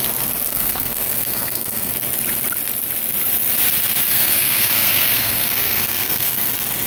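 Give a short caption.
Fried rice and shrimp with vegetables sizzling on a Blackstone flat-top griddle.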